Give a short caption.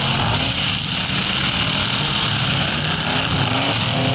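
Several V8 demolition-derby car engines running and revving hard against one another, the pitch rising and falling.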